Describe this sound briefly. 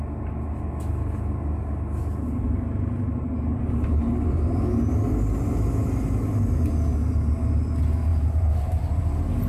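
Bus engine and running gear heard from inside the passenger cabin.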